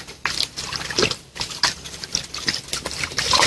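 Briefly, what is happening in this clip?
Hands splashing and sloshing through shallow muddy water while groping for fish by hand, in irregular bursts with quieter gaps between them.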